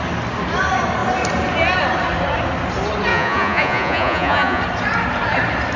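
Indistinct voices talking in a large, echoing hall, with one sharp click about one and a half seconds in.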